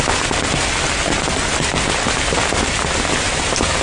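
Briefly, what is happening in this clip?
Rain falling on trees and foliage.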